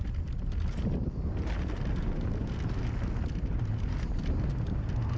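Wind buffeting the microphone of a mountain bike riding a dirt trail, with a steady low rumble of tyres on the ground and many quick clicks and rattles from the bike over rough terrain.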